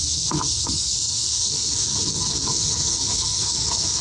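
Screwdriver tip picking and scraping at driftwood, with two short sharp scratches about half a second and a second in, then fainter ones, over a steady high-pitched insect drone.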